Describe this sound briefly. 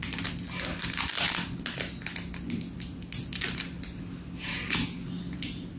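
Small paper salt sachets being torn open and crinkled in the hands: a series of short rustles and tears.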